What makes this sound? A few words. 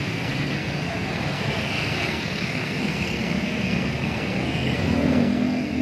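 road traffic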